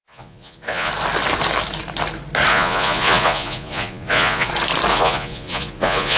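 A bare hand squeezing and turning a wet batter of ground red lentils, sliced onion and egg in a bowl: irregular squelching and crackling, starting about half a second in after a moment of silence.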